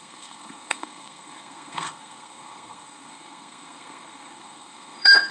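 Dell Latitude D620 laptop starting up: near silence with a faint click, then two quick, loud, high beeps from its speaker near the end as the boot screen warns that the AC power adapter type cannot be determined.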